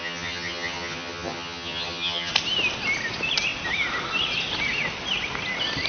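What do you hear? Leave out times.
Songbirds singing: overlapping runs of short, quickly repeated chirps and warbling phrases, over a faint steady outdoor hiss.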